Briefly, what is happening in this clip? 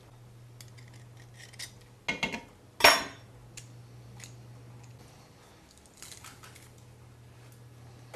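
Metal garlic press clicking and clacking as garlic cloves are loaded and crushed.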